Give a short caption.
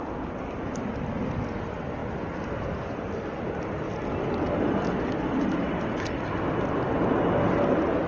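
Boeing 777 twin-jet's engines on landing approach.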